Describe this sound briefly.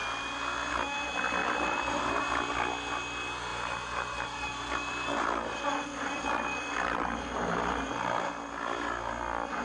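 Align T-Rex 700X electric RC helicopter.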